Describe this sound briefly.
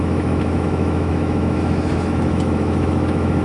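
The 6.7-litre Cummins turbo-diesel straight-six of a 2012 Ram 2500 pulling steadily uphill at half throttle, heard from inside the cab: a steady low drone with a thin steady whine above it.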